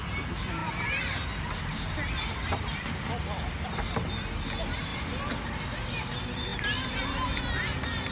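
Outdoor park ambience: a steady low rumble with faint bird chirps and soft, indistinct voices, all at an even level.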